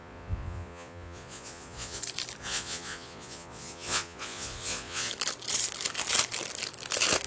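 Foil wrapper of a Topps Series 2 baseball card pack crinkling as it is torn open and peeled back by hand. The dense crackle starts about a second in and stops suddenly shortly before the end.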